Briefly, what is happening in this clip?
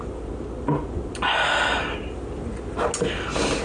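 A person drinking from a plastic water bottle.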